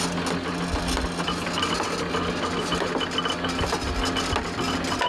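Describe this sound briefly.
Belt-driven udon noodle-making machine, in use since 1972, running as its rollers press crumbly dough into a sheet: a steady motor hum under irregular clattering knocks.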